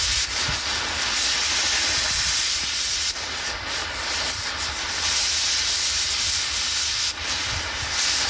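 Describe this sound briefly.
Oxy-acetylene cutting torch hissing as it cuts steel.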